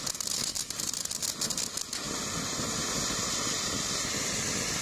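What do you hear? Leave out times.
Great Grizzly Unicorn Fountain, a ground firework fountain, burning with a steady hiss and dense crackling from its sparks and crackle stars.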